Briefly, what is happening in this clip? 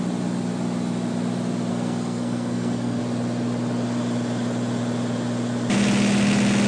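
Single-engine Beechcraft Bonanza's piston engine and propeller droning steadily in the cabin in flight.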